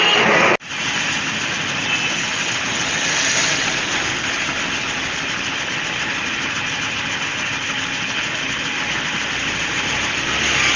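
Lathe cutting a thread into a metal shaft: a loud scraping with a steady high ring, which cuts off about half a second in. After that the lathe runs on steadily and more quietly.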